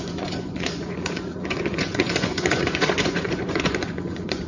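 Powdered sugar being poured from its plastic bag into a glass measuring cup: faint, irregular rustling and ticking as the bag is tipped and shaken.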